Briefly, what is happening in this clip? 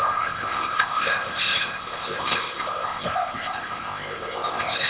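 Metal spoon stirring and scraping in a ceramic bowl of sauce, in several short bouts of clinks, over a faint steady hum.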